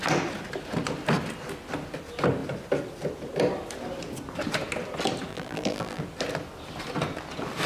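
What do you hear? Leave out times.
Plastic windshield cowl panel being pried and pulled off its seal by hand and screwdriver: irregular plastic clicks, knocks and scraping.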